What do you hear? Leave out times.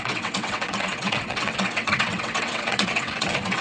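Fast touch-typing on a computer keyboard: a dense, continuous patter of key presses.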